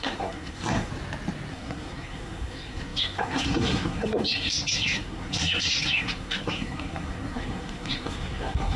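Chickens feeding, with a run of short high chirping calls and clucks from about three to six seconds in, and a few sharp taps before that.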